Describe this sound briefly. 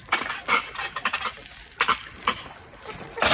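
Ice tools and crampons striking and scraping ice.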